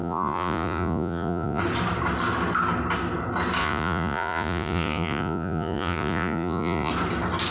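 Metal kitchen utensils clinking three times, sharply, over a steady background hum; the third clink, just under four and a half seconds in, is the loudest.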